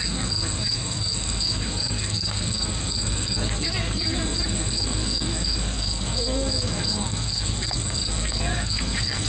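Crickets chirping steadily, a continuous high trill with a regular pulsed chirp about three times a second, over a low rumble. A few faint short calls sound in the middle.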